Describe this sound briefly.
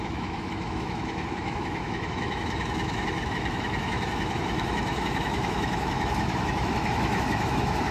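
A railway locomotive drawing near slowly, its steady engine and machinery running sound growing gradually louder.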